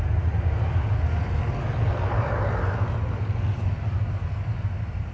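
Deep, steady rumbling from the Mirage volcano show's effects, with a rushing swell about two seconds in, as the eruption winds down.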